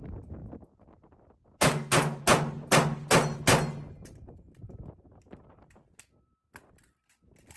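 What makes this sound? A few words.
rifle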